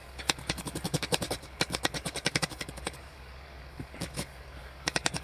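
Kitchen knife finely chopping red onions on a plastic chopping board: quick runs of sharp taps, several a second, with a short break past the middle before the chopping resumes.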